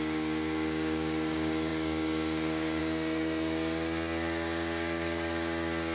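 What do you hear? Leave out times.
Bajaj Pulsar NS200's single-cylinder engine held at high revs during a burnout.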